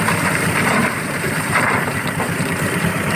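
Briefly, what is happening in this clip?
Isuzu ELF dump truck's diesel engine running steadily while the bed is tipped up, with wind buffeting the microphone.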